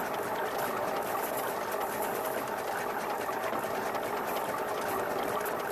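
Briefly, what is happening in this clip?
Vintage engine running close to the microphone.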